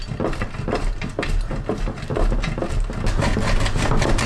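Block of cheese being grated on a stainless steel box grater: quick repeated rasping strokes, about three a second.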